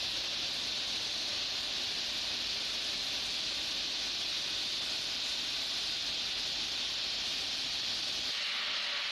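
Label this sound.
industrial machine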